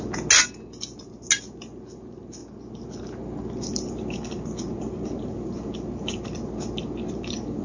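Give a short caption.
Someone eating: a metal spoon clinks against a ceramic plate a few times, with small chewing and mouth sounds between, over a steady low hum.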